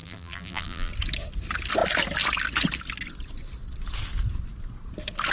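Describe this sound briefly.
Muddy water being scooped out of a hole with a metal bowl and poured off, sloshing and trickling in irregular bursts.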